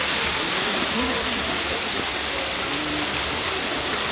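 Steady hissing outdoor ambience with faint voices of people talking in the distance.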